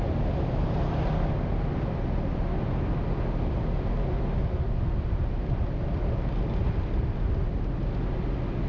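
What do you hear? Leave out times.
A car driving at a steady speed: a continuous low engine hum under even road and tyre noise.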